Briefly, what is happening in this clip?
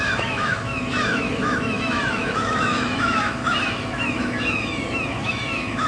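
A dense chorus of wild birds calling, with crows cawing: many short, overlapping calls over a faint steady hum.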